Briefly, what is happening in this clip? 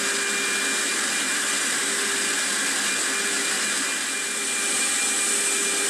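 Two-motor BlackBoxVac Hurricane vacuum hold-down pump running with a steady whine as it holds a plywood sheet down on the CNC table.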